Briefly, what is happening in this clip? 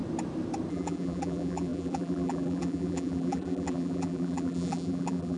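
A car's turn-signal indicator ticking steadily inside the cabin, over the low rumble of tyres on the road.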